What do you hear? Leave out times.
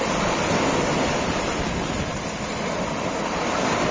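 Small lake waves breaking and washing over a rocky, pebbly shore.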